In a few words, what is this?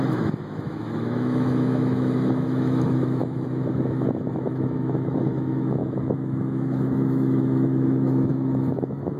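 motorboat engine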